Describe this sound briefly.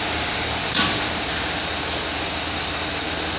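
Steady background hum of an industrial sewing room.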